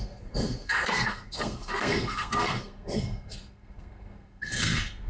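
Handling noises from a MacBook Pro logic board being moved and laid back into its open case: a few short rubbing strokes, then louder scraping and knocks, and one more short knock about four and a half seconds in.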